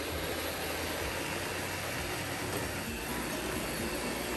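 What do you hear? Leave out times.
iRobot Roomba robot vacuum running on carpet: a steady noise from its motor and brushes.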